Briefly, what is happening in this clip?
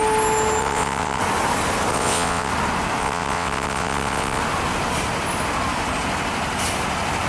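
Heavy fire-department maintenance truck's engine running as it drives slowly past.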